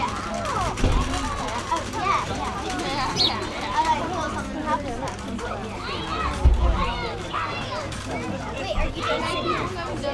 Outdoor Cafe, Croft Castle, Leominster, UK - Cafe
Voices in the courtyard near the outdoor cafe at this National Trust property in the Herefordshire countryside. MixPre 3 with 2 x Rode NT5s.
14 May 2019, ~13:00